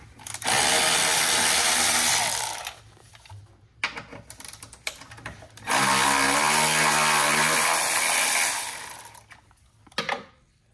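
Milwaukee M12 1/4-inch cordless ratchet running in two separate bursts of about two and three seconds, backing out the two bolts that hold the coolant reservoir. A few light clicks of tool handling come between and after the runs.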